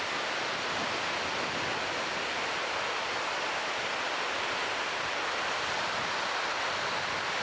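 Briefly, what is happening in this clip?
Breaking ocean surf.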